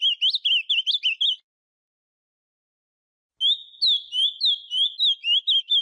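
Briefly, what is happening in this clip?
Male ultramarine grosbeak (azulão, Cyanoloxia brissonii) singing.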